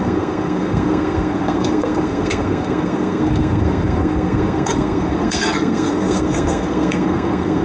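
Cutlery clinking against ceramic plates as noodles are eaten: a few scattered clinks, the loudest cluster a little past halfway, over a steady low hum.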